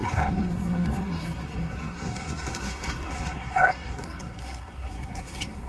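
A steady low motor drone, like an engine running. Two short chirping calls that drop in pitch come through it, about half a second and about three and a half seconds in, and a third starts right at the end.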